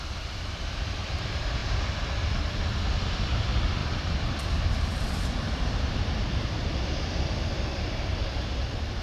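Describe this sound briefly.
Jet engines of a Boeing 737-700, CFM56-7B turbofans, running at takeoff thrust: a deep, steady rumble with a broad hiss.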